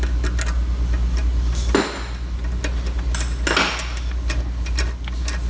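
Metal clicks and clinks of a ratchet and socket extension being fitted and turned on the shifter mounting bolts, with two louder knocks about one and a half and three and a half seconds in, over a steady low hum.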